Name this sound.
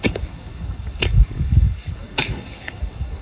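shovel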